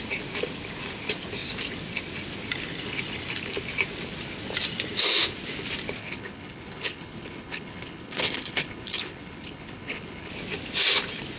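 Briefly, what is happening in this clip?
A person chewing and swallowing food fast, close to the microphone: a scatter of faint, irregular mouth clicks and smacks.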